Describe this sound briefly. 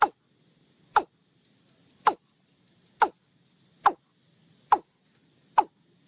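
Watercock calling.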